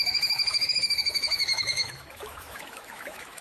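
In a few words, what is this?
songbird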